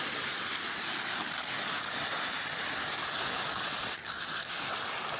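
Wind and heavy rain rushing steadily over a flat roof, starting abruptly and staying loud, around a flooded roof drain clogged with debris.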